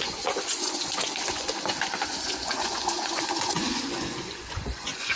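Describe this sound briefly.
Water being poured out, amid scattered irregular clicks and knocks.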